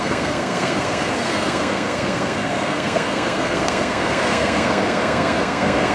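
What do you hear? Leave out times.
Steady rushing outdoor noise of wind on the microphone and harbour water, with no clear engine note.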